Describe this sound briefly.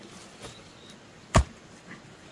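A hand hoe chopping and scraping into loose, dry soil: about five separate strikes spread unevenly.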